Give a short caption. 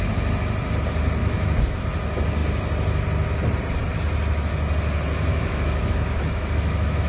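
Fishing boat's engine running steadily under way, a deep continuous rumble heard from inside the cabin, with the rush of wind and water over it.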